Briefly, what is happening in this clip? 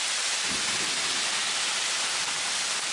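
Heavy rain falling steadily onto waterlogged ground and standing water, a dense, even hiss.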